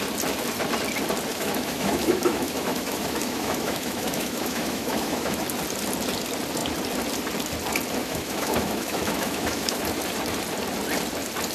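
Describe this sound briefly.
Steady rain falling, a dense even patter made of many small drop hits.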